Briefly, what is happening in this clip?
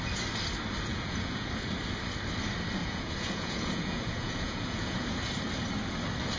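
Freight wagons rolling past: a steady rumble of steel wheels on the rails, with clicks as the wheels cross rail joints.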